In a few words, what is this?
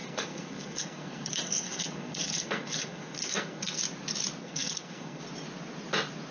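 wire brush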